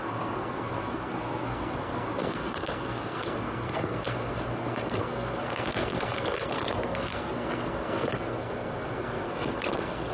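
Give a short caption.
Clear plastic zippered storage case (IKEA PÄRKLA) being handled and turned over, its thin plastic crinkling in irregular bursts.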